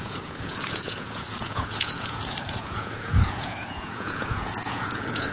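Several metal chain necklaces and medallion pendants jingling and clinking against each other as the wearer moves, irregular and loudest about half a second in.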